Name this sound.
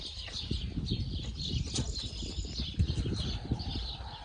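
puppies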